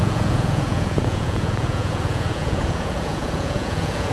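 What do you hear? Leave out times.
Steady city road traffic: engines and tyres of passing motorbikes and cars, with a constant low rumble.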